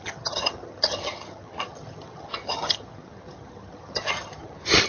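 A metal spoon scraping and clinking against a metal bowl during eating, in irregular short strokes, with the loudest and longest scrape near the end.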